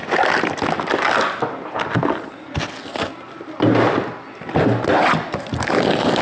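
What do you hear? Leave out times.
Cellophane shrink wrap crinkling and tearing as a 2015-16 Panini Prizm basketball hobby box is unwrapped and opened by hand, in irregular crackling bursts with brief pauses.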